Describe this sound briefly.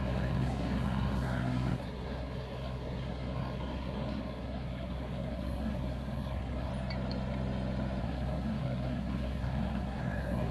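Kubota BX23S compact tractor's three-cylinder diesel engine running steadily while it powers the backhoe digging with a trenching bucket.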